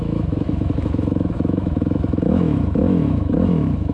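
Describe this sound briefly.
A vehicle engine running steadily, its pitch rising and falling now and then as the revs change.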